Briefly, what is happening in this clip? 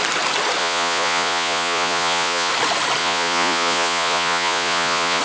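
Low, steady rush of flowing creek water.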